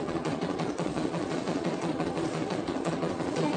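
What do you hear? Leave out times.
Single-needle computerized embroidery machine stitching out a design, the needle running at a rapid, steady rate.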